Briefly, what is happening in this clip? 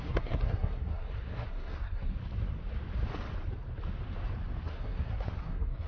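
Wind buffeting the microphone over water rushing and splashing along the bow of a sailboat under sail, a steady rumble with many short splashes.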